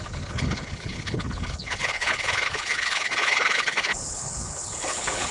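A metal rod scraping and rubbing inside a short length of aluminium mast tube, a rough rasping that builds towards the middle and cuts off suddenly about four seconds in. After that, crickets chirr steadily in the background.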